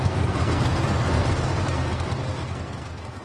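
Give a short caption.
Pulling truck engine at high revs.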